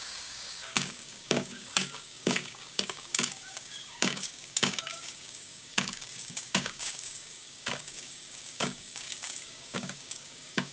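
Crispy battered fried tofu pieces dropped one after another into a paper takeaway box, making a string of short, sharp taps, roughly two a second, starting about a second in.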